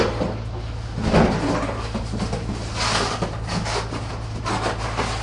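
Plastic housing parts and wiring of a canister vacuum being handled during disassembly: a series of light knocks, clicks and scrapes over a steady low hum.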